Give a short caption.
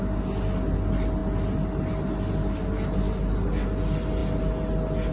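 Felt-tip marker drawing short strokes on a paper plate, faint scratches and taps at irregular intervals over a steady low hum.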